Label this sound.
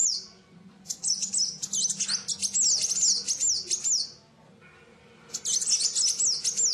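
sparrow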